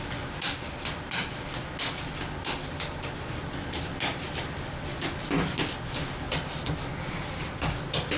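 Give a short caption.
Hands pressing and patting a soft ball of dough on an oilcloth tabletop.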